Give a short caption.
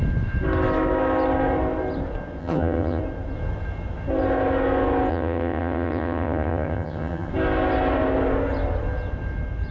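CN diesel freight locomotive sounding its multi-chime air horn as it approaches: a series of long and short blasts.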